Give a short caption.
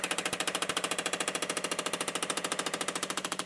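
Power hammer with shrinking dies pounding a sheet-metal panel in rapid, evenly spaced blows, shrinking the metal.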